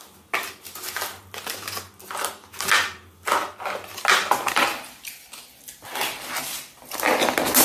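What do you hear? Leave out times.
Takeout paper packaging rustling and items clicking and knocking as they are handled and set down on a wooden desk.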